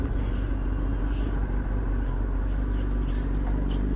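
Sport motorcycle's engine running at a steady cruise, under a constant low rumble of wind and road noise.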